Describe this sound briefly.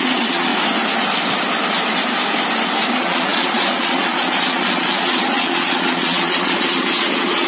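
Small plastic-geared DC "BO" gear motors of a robot car running steadily, an even whir of motors and gearboxes as the wheels turn.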